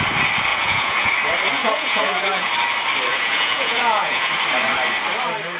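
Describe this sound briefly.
People talking in a room.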